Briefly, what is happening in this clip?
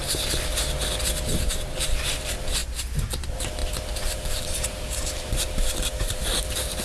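Fingers pressing and rubbing gold leaf down onto a paper journal page: dense, irregular papery rustling and crinkling with many small clicks.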